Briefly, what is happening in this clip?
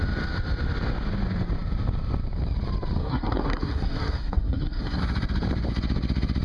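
Snowmobile engine running at speed.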